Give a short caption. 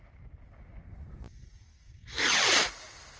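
Firework rockets launching and bursting.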